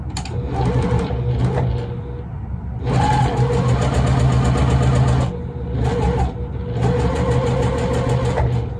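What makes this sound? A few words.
sewing machine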